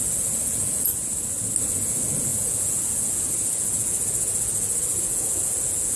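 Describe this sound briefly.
Bats giving short, very high-pitched chirps in irregular runs.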